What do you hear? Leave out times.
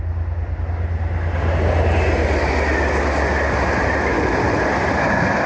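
Class 57 diesel locomotive's EMD V12 engine drones as it passes at speed hauling an unpowered Class 47 and two coaches.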